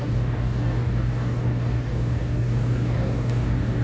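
City street ambience: a steady low hum under an even wash of background noise.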